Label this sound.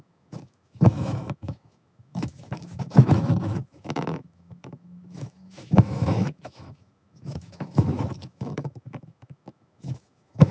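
hand embroidery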